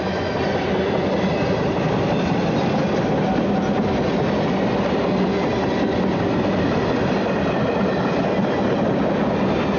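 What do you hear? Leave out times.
Freight train's diesel locomotives approaching with the horn sounding, growing steadily louder.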